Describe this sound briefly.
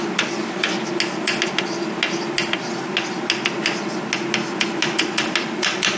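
Chalk writing on a blackboard.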